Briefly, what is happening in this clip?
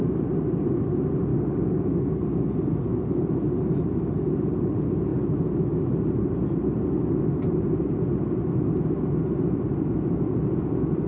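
Steady in-flight cabin noise of a Boeing 737-800: a deep, even roar of airflow and its CFM56 turbofan engines, heard from a window seat over the wing.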